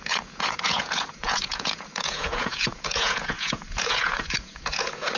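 A pot of crab stew cooking, with a steady run of irregular pops and crackles.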